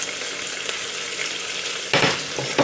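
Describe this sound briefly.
Steak and green onions sizzling in butter in a nonstick frying pan: a steady hiss that slowly dies down. A few sharp clicks and knocks cut through it.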